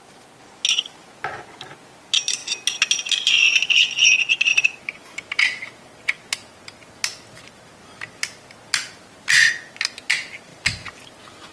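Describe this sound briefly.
Small steel gun parts of a Remington .22 pump-action rifle clicking, scraping and rattling as the trigger group, with its coil spring, is handled and fitted to the receiver.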